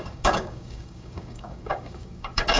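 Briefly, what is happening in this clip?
Scattered metallic clicks and clinks, a few ringing briefly, of a 9/16 wrench and nut hardware against the steel air-bag bracket as serrated flange nuts are threaded onto carriage bolts and tightened.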